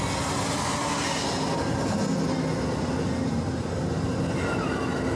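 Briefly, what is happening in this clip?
Amtrak GE Genesis diesel locomotive sounding its horn in a series of blasts for a grade crossing.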